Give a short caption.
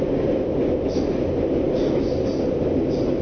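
Inside a 1985-built 81-717/714 metro car running between stations: a loud, steady rumble of wheels on rail and running gear.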